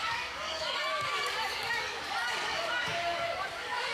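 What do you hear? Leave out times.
Indoor volleyball rally: volleyball hits on the hardwood court mixed with overlapping voices of players and spectators calling out.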